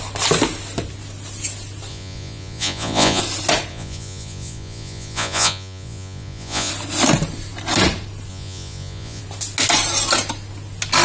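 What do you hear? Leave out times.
Scattered clicks and knocks as coffee capsules and the machine are handled.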